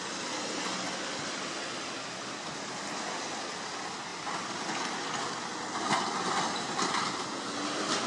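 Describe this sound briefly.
Street traffic.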